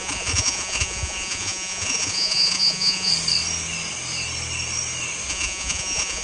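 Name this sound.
cricket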